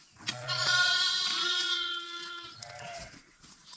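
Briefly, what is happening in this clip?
A young goat bleating several times.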